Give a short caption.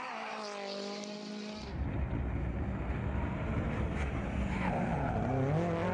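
Ford Fiesta R5 rally car's turbocharged four-cylinder engine revving hard through corners, the pitch climbing and dropping again and again with gear changes.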